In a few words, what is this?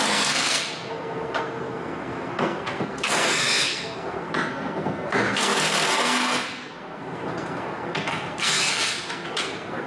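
cordless drill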